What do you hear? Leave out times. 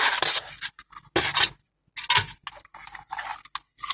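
Scraping and rustling as a styrofoam liner lid is pulled out of a cardboard shipping box and the crumpled kraft packing paper beneath is handled, in several short bursts with brief pauses.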